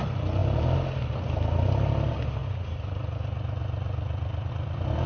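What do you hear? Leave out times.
Timberjack 225 cable skidder's diesel engine idling steadily.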